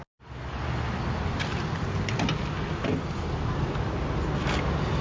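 Steady low vehicle rumble that briefly cuts out near the start. A few sharp clicks fall about halfway through as the 1994 Cadillac Fleetwood Brougham's rear door is unlatched and opened.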